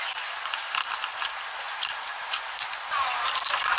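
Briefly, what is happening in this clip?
Scattered light clicks and taps of plastic parts being handled and fitted into a small Bluetooth speaker's plastic case.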